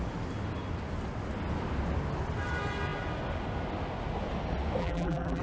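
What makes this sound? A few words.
street traffic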